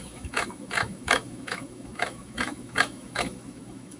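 Computer mouse scroll wheel ticking as the page is scrolled: a faint run of short, irregular clicks, about three a second.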